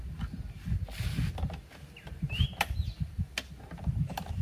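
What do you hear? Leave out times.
Hard-plastic stackable storage crates being handled: a hinged lid flipped open and shut, crates set down on top of one another and latches snapped, giving a run of sharp clicks and knocks. A low rumble comes and goes underneath.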